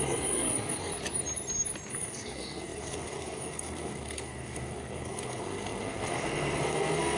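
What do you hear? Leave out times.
A 250 W 24 V brushed DC electric motor whining as it spins its friction roller.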